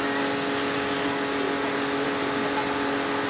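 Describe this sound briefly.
Miniature narrow-gauge steam locomotive, an Exmoor-type 0-4-2 tank engine, running slowly into the station: a steady hiss of steam over a constant mechanical hum.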